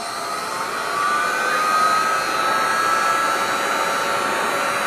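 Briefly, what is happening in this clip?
Electric heat gun switched on and running.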